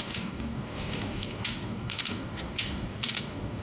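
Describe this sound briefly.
LEGO Technic stepper mechanism being turned by hand, its plastic gears and detent clicking as it steps round in 90° increments.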